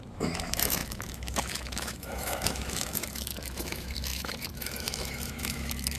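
Irregular rustling and crinkling with scattered small clicks: handling noise from a camera carried by hand while walking.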